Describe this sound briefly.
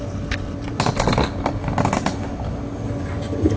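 Handling noise from a replica combat helmet being turned over in the hands: scattered clicks, knocks and light clatter of the shell, its NVG mount and chin-strap buckles.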